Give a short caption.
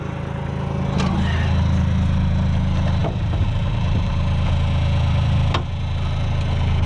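Bobcat 443 skid-steer loader's diesel engine running hard, heard from inside the cab as the loader drives.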